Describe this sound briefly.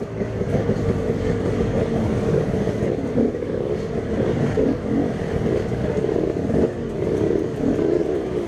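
Off-road trail motorcycle engine being ridden hard, revving up and falling back again and again as the throttle is opened and shut through the turns, heard from the rider's helmet.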